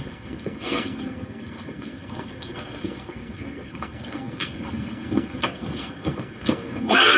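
Soft eating sounds: scattered small clicks and smacks of fingers mixing rice on a plate and of chewing, with one brief, louder noisy burst near the end.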